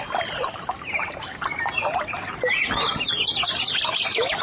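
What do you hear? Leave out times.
Scattered bird chirps over quiet forest ambience.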